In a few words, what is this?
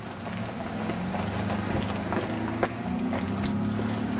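car engine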